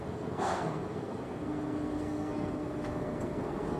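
Von Roll Mk III monorail train running, heard from inside the car: a steady running noise with a brief rush of noise about half a second in, then a steady low hum that sets in about one and a half seconds in.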